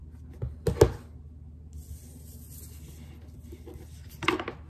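Tarot cards being handled: a sharp tap about a second in, then a faint sliding rustle as a card is drawn away from the other, and another short handling sound near the end.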